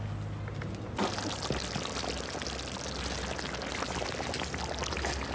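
A ladle stirring and scooping thick chicken curry gravy in a clay pot: liquid sloshing and dribbling, with a sharp knock of the ladle against the pot about a second in and small clicks after it.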